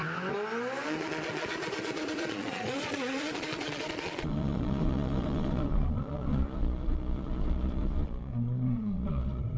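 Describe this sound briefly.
Turbocharged LS-VTEC engine of a 1995 Honda Civic hatchback revving hard under acceleration. Its pitch climbs and drops back several times.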